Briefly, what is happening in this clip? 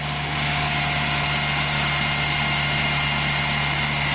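Tow truck's engine running steadily at idle.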